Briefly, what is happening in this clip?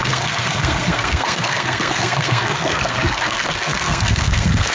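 Steady trickle and patter of water from wet, thawing snow, with a few low rumbles of wind on the microphone.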